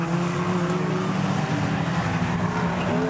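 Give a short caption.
Several rear-wheel-drive stock cars racing together, their engines revving at different pitches that rise and fall as they pass, with tyres squealing as they slide through the bend.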